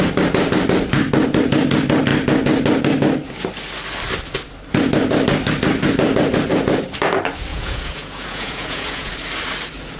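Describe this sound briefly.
Wooden meat mallet pounding slices of pork loin inside a plastic bag on a wooden cutting board.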